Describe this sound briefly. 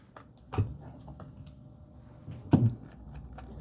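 Handling clicks and knocks from a Radtel RT-950 handheld radio being taken apart: its battery pack comes off with a few sharp clicks.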